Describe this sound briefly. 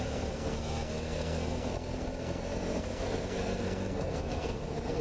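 Suzuki V-Strom V-twin motorcycle engine running under way.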